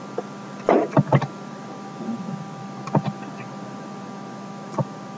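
A few scattered sharp clicks and knocks, the loudest about a second in and the last near the end, over a faint steady electrical hum.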